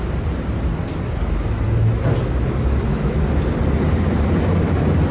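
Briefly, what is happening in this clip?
Steady low rumble of background noise.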